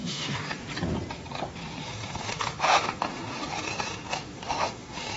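Small scissors cutting a circle out of paper: faint, scattered snips of the blades through the paper.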